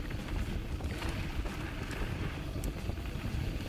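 Wind buffeting the microphone as a mountain bike coasts downhill on a dirt trail, with low rumble and scattered rattles from the bike over the ground.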